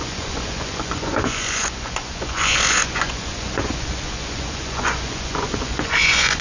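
Handling noise from hands working cables and parts inside a plastic power-pack case: scattered small clicks and taps, and two brief rustling scrapes in the first three seconds.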